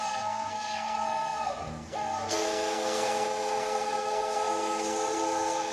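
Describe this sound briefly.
Steam locomotive's multi-tone chime whistle blowing two long blasts over hissing steam.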